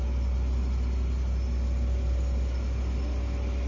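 Steady low mechanical rumble with a faint constant hum above it, from machinery at a CNG filling station during refuelling.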